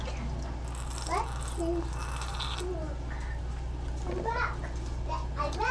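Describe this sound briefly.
A child's voice in the background in short, high, gliding calls, over a steady low hum.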